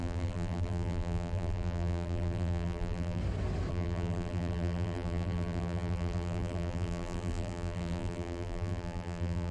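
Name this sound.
diesel locomotive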